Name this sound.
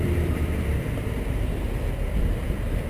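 diesel engine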